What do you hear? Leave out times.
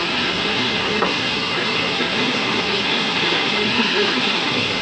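Sawmill band saw running steadily and ripping a log of fibrous terap wood, a constant mechanical whine over a hum.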